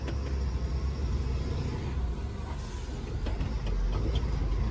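Truck's diesel engine running steadily, a low rumble heard from inside the cab as it drives slowly, with a few faint clicks in the middle part.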